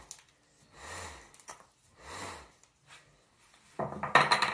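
A wooden buzz-saw whirligig toy, a disc spun on a twisted string between two handles, buzzing in pulses a little more than a second apart. Each buzz rises and falls in pitch as the string is pulled and let back, and the pulses weaken toward the end. A short, loud clatter comes near the end.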